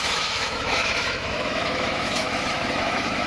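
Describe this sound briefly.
Homemade circular sawmill running steadily as its large blade rips a mahogany log lengthwise, the machine's whine and hum continuous.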